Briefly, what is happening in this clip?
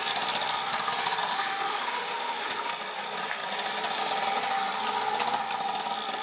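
Small two-stroke engine of a 49cc mini dirt bike idling steadily after a pull start.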